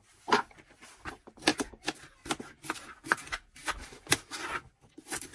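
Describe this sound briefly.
Serrated kitchen knife cutting raw carrots into sticks on a plastic cutting board.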